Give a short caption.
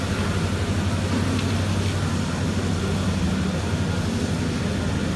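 Natural-gas-powered Olympia ice resurfacer running steadily at low speed while flooding the ice: a constant engine hum with a hiss over it.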